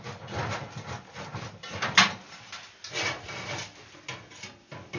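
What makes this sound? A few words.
stovepipe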